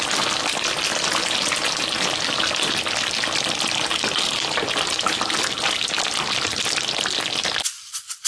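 Chicken caldereta, a thick tomato-based stew, simmering in a pan: a steady bubbling sizzle full of small pops. Near the end it cuts off and a light shaker rhythm begins.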